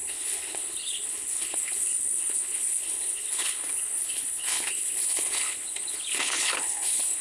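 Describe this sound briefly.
Footsteps swishing through long grass over a steady high-pitched drone of insects.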